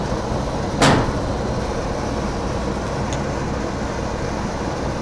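Celsius MDH-158 industrial dehumidifier running steadily, its fan and compressor giving a constant hum and rush of air while it is still working up to full power. A single brief sharp noise comes about a second in.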